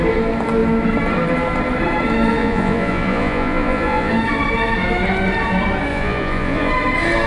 Da'an District, Taipei - In the bookstore lobby
In the bookstore lobby, TV ads sound, Footsteps
Binaural recordings, Sony PCM D50